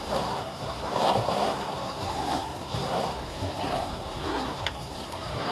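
Water sloshing and lapping against a small boat's hull in irregular swishes, with one light knock about four and a half seconds in.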